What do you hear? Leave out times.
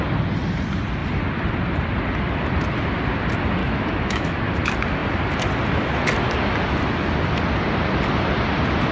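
Steady, unbroken rush of water from Niagara Falls, an even noise with no pauses.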